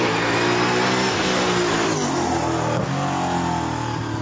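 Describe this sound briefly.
Ford Mustang GT4 race car's 5.2-litre V8 at speed on track.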